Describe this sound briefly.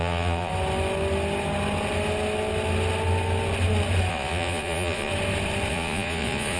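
Triumph TR4's four-cylinder engine pulling hard at racing speed, heard from the cockpit with wind rushing past.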